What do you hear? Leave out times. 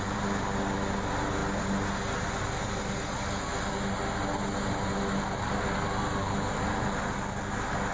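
AgustaWestland AW139 twin-turbine helicopter running on the ground with its main rotor turning.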